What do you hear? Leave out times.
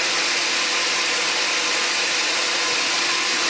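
Chicago Electric 10-inch, 15-amp table saw switched on for its first test run, running free with no wood.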